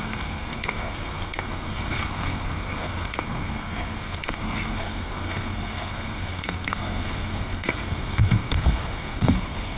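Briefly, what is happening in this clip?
Computer mouse and keyboard clicks, sharp and irregular: about ten in all, a couple of them in quick pairs.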